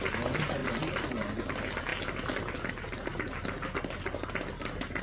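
Crowd clapping and applauding steadily, with a few voices mixed in.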